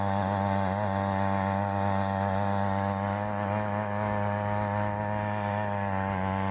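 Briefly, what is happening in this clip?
68cc petrol mini weeder engine running at high, steady speed while its rotary tines churn soil.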